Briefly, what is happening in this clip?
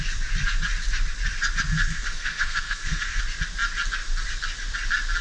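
A backyard flock of chickens clucking softly in short, irregular notes while foraging, over a low rumble.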